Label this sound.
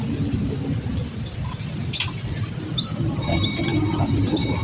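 songbird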